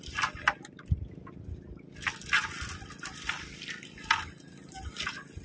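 A wet fishing net being hauled over the side of a boat: irregular drips and small splashes of water running off the mesh.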